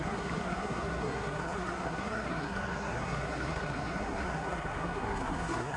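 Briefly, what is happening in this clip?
Wood-Mizer LT35 hydraulic portable bandsaw mill running steadily, its engine droning under a steady high whine from the band, as the sawhead cuts the crooked hump off a cherry log.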